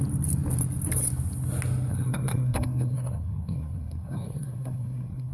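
Clicks and metallic rattling as tools are handled at an outdoor heat pump unit, over a steady low hum.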